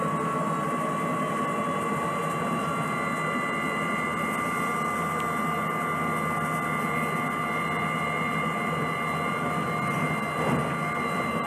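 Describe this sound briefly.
Cummins C Gas Plus natural-gas engine of a 2006 Orion VII CNG transit bus idling at a stop, a steady engine hum with a steady high whine over it.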